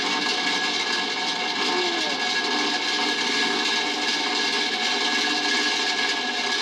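Double grinder motor running at low speed, slowly spinning up a disc fitted with four loosely swinging hammer heads: a steady whine over a loud, even rushing noise.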